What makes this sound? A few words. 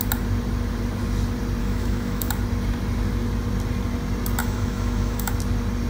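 computer mouse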